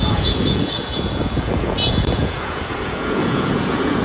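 Motor scooter running as the rider sets off, with heavy wind rumble on the microphone.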